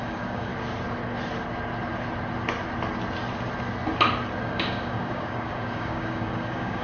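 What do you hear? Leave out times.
Steady low mechanical hum made of several fixed tones.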